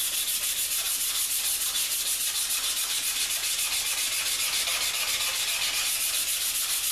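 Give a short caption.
Fine 600-grit sandpaper rubbed by hand on a steel knife blade in rapid back-and-forth strokes, cleaning the blade between etches.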